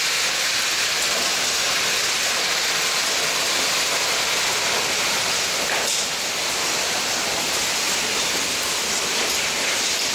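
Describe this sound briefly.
Hail pelting the paving, gravel and roof in a dense, steady hiss of small impacts with scattered sharper ticks.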